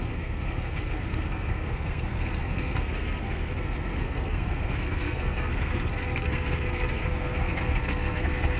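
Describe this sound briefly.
DD14 rotary snowplow locomotive running with its diesel engines and rotary snow blower working, throwing snow off the track. The steady mechanical noise, with a steady whine in it, grows gradually louder as the plow approaches.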